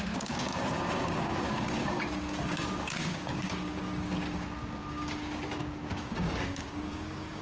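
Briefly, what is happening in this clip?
Heavy vehicle engine revving up and down under load, with about half a dozen sharp clanks and knocks of material being handled.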